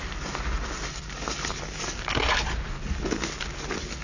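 Hands crushing and crumbling dyed black reformed gym chalk in loose chalk powder: a soft, continuous crunching and crackling, with a louder crunch a little past halfway.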